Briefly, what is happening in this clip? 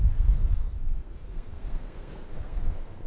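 Strong wind buffeting the camera's microphone on an open ship's deck.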